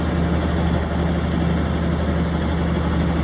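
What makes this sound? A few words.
truck engine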